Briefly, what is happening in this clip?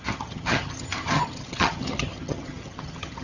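Husky chewing and crunching through a rotisserie chicken carcass: faint, irregular crunches and snaps of meat and bone.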